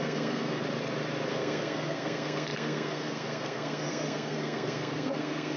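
Steady engine hum, as of a motor vehicle running. About four seconds in there is a short high chirp, and a brief sharp knock just after five seconds.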